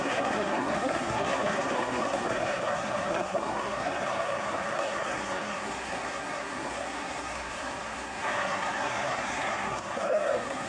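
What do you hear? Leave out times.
Street trams passing on track.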